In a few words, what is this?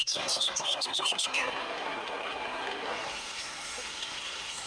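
birds, running water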